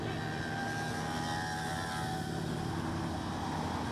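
A stream of motorcycles passing below on a dual carriageway, engines running together in a steady drone. From about a second in, one passing engine's note falls in pitch as it goes by.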